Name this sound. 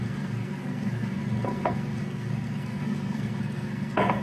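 frying pan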